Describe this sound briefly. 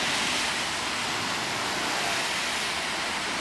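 Steady rushing of floodwater, swelling and easing a little in strength.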